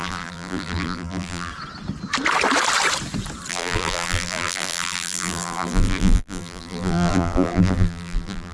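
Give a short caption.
Water splashing and sloshing in bursts as a hooked fish thrashes at the surface beside a kayak and is scooped into a landing net.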